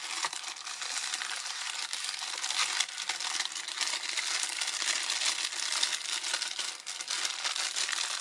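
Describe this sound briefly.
Clear plastic packaging crinkled and rubbed by hands close to the microphone.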